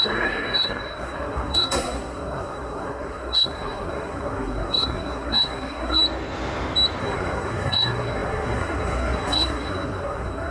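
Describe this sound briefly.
Toyota 6-FB forklift dashboard display beeping at each button press.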